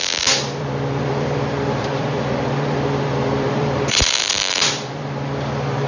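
MIG welding arc in two short bursts about four seconds apart, each under a second long: welds joining a drilled steel panel to a sheet-steel sculpture wing, over a steady low hum.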